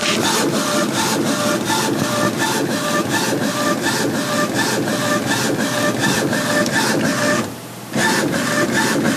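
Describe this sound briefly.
Homemade direct-to-garment printer built from an Epson Stylus S22 inkjet, running with a rapid, even mechanical ticking.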